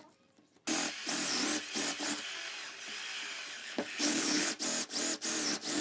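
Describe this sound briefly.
A cordless drill boring holes in a solid wood board with a Forstner bit.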